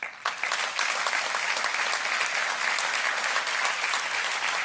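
Audience applauding. It starts with a few scattered claps and swells within about a second into steady, dense applause.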